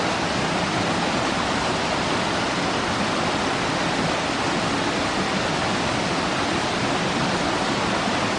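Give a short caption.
Steady rushing water of a forest stream or small waterfall, an even hiss with no breaks.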